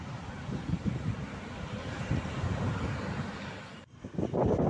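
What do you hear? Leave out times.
Highway traffic going past.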